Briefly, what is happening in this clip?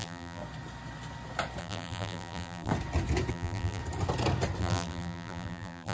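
Rear-loader garbage truck running at the curb, with repeated sharp knocks of trash cans banging against the hopper as they are emptied by hand. A steady high whine runs through most of it.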